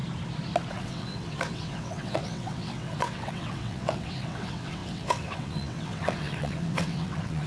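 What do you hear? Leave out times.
A ball being struck back and forth with paddles in a rally.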